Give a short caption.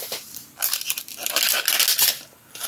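Paper pages and cardstock inserts of a handmade junk journal rustling and crinkling as they are turned and handled, in irregular bursts with small clicks and quiet gaps between.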